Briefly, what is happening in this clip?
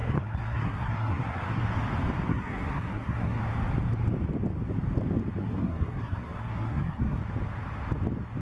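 Steady wind noise on the microphone with a low rumble.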